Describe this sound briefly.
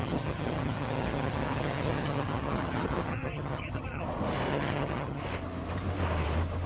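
Suzuki Jimny JB74's 1.5-litre four-cylinder petrol engine revving under load as the 4x4 claws up a rough dirt slope, a wheel spinning and throwing up gravel and dust.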